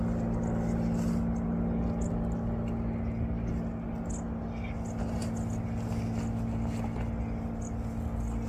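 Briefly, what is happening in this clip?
A motor's steady, even-pitched drone, slowly fading, with scattered faint clicks over it.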